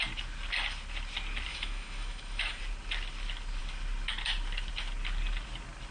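A cloth rubbing and wiping flux residue off the plastic-housed circuit-board section of an ABS control module, making irregular short scrapes and small plastic clicks as the unit is handled, with a sharp click near the end.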